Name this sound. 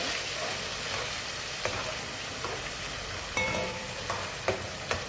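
frying vegetables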